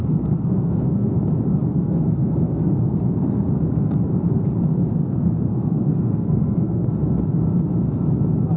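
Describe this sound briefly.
Airbus A330-300 jet engines heard inside the cabin over the wing, spooling up for takeoff.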